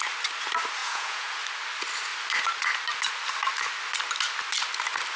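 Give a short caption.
Camping gear being handled: a run of light clicks and clinks.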